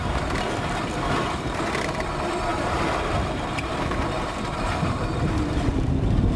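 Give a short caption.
Vintage Standard-type tram running on its track, heard close up from its side.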